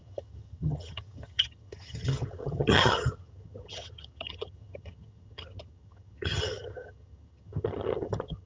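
A man eating fried fast food: chewing, with scattered small clicks and taps and a few louder shuffling sounds up to about a second and a half long as he sits down and handles the food.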